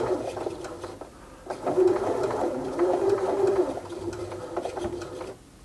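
Bernina B380 computerised sewing machine running unthreaded on zigzag, with a wavering motor hum that pauses about half a second in, resumes, and stops near the end. The needle does not swing side to side: the zigzag drive is not working, which the repairer puts down to a faulty driver chip or other damage on the board.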